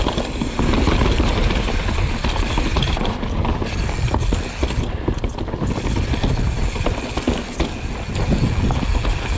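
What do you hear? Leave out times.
YT Jeffsy full-suspension mountain bike ridden fast down a rough, bumpy trail: tyres rolling over dirt and stones and the bike rattling over the bumps.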